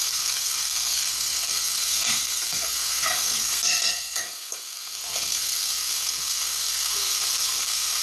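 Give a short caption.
Rib steak sizzling steadily as it sears in a hot cast iron skillet with garlic cloves.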